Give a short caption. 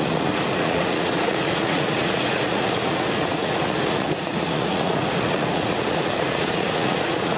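Boeing B-17's Wright R-1820 Cyclone nine-cylinder radial engines running steadily at idle, propellers turning, loud and even.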